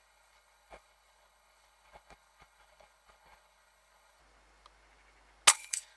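A .22 Theoben MFR pre-charged air rifle firing once near the end, a single sharp crack followed at once by a quieter second knock. Before the shot there is only a faint steady background hiss.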